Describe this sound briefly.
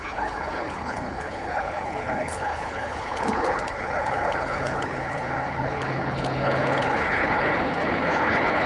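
Airbus A400M Atlas's four Europrop TP400 turboprops and eight-bladed propellers in a low flypast.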